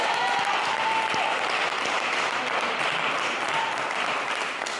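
Audience applauding, a dense patter of hand claps that gradually dies away near the end.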